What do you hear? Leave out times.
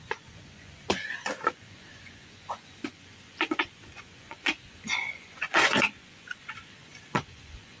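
Bamboo poles and crossbars knocking and clattering against each other as a bamboo rack frame is handled and fitted together: scattered sharp hollow knocks.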